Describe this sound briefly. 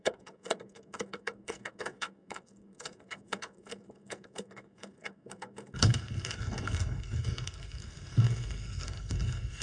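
Kitchen knife chopping green onions on a plastic cutting board.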